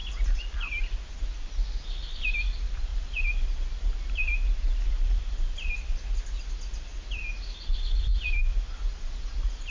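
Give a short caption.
Wild songbirds calling.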